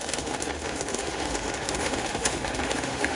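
Blueberries boiling hard in their own juice in a glass saucepan: a steady bubbling with many small pops. The berries are cooking down to give up their water and thicken.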